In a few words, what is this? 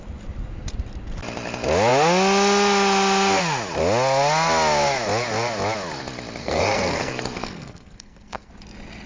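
chainsaw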